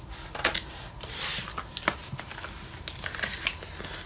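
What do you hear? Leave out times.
Sticker sheets and paper rustling and crinkling as stickers are peeled from their backing and pressed onto notebook pages, with scattered light taps and clicks.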